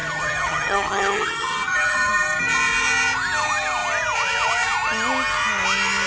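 Several emergency sirens, fire engines by the look of it, sounding together: fast up-and-down yelp sweeps of about four or five a second, with slower rising and falling wails overlapping them.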